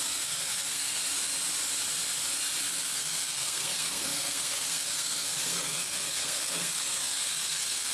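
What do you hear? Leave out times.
Cordless drill spinning a steel wire cup brush against a rusty cast grill grate, scouring off rust and old grease: a steady scraping hiss with a high motor whine, running without a break.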